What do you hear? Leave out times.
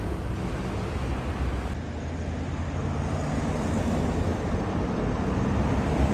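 Heavy trucks driving off with their diesel engines running, and three short truck horn toots.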